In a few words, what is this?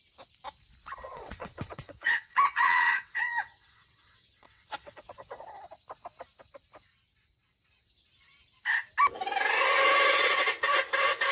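rooster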